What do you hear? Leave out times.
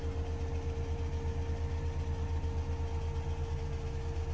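1972 Land Rover 88 Series III's 2.25-litre four-cylinder petrol engine idling steadily.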